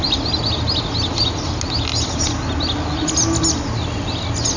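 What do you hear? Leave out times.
Small birds chirping, many short high notes in quick irregular runs, over a steady low outdoor rumble.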